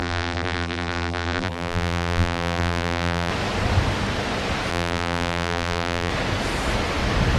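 Water splashing steadily down a small artificial rock waterfall, then, after a cut about one and a half seconds in, a steady rushing noise broken by irregular low rumbles of wind on the microphone.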